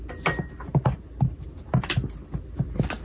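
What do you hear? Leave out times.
A cat pouncing and batting at a toy dangling on a string: irregular soft taps, thumps and rustles of paws and body on a towel over carpet.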